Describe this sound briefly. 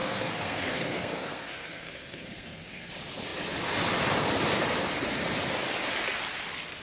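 Small Black Sea waves breaking and washing over a pebble beach.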